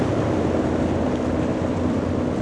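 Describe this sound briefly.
Surf and wind noise on the microphone.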